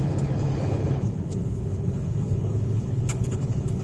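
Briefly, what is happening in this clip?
Steady hum of an Airbus A330-223 cabin at the gate, with several steady tones over a strong low drone.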